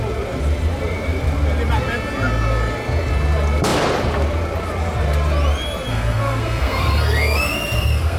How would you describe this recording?
Brussels, Rue de la Loi, Ambiance during the demonstration. Bruxelles, Rue de la Loi pendant une manifestation.